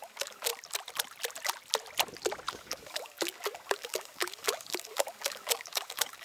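Water drops plopping onto a river's surface, an irregular patter of short plinks several a second.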